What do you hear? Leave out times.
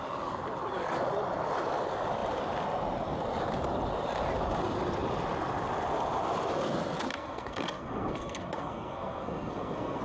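Skateboard wheels rolling over rough, cracked concrete, with several sharp clacks of the board popping and landing.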